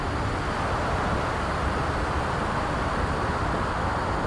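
Airflow rushing over an RC glider's onboard camera during an aerobatic manoeuvre: a loud, steady rushing noise that swells slightly midway.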